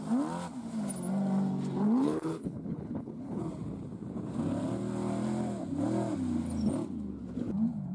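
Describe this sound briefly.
Off-road race vehicles' engines passing at speed, the engine note rising and falling again and again as the throttle comes on and off.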